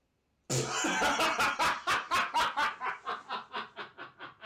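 A person laughing in a long string of rapid 'ha-ha' bursts that starts suddenly about a second in, loud at first, then gradually slows and fades.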